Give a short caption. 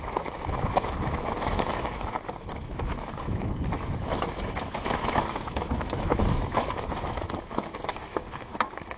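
Trek Slash 8 mountain bike rolling down a rocky trail: tyres crunching over loose stones, with a constant clatter of knocks and rattles from the bike as it bounces over rock.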